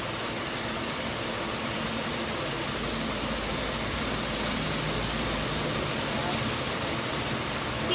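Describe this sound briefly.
Steady background noise with faint, indistinct voices in it.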